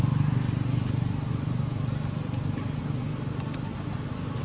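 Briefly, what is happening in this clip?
Outdoor background noise.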